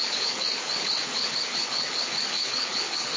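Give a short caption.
Outdoor forest ambience.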